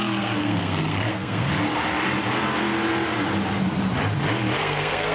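Monster truck engine revving up and down repeatedly, climbing to a high rev near the end.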